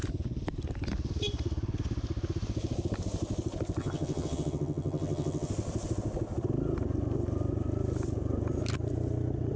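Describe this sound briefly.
Dirt bike engine running at low revs with an uneven, pulsing chug.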